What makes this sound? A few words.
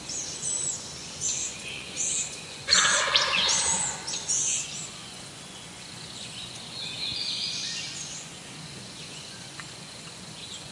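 turkey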